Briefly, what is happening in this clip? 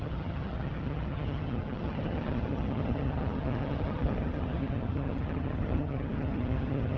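Jet engines of a Boeing 777-300ER (GE90-115B turbofans) running loud at takeoff power.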